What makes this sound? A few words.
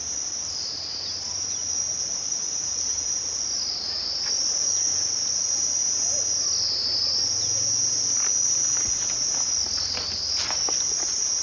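insects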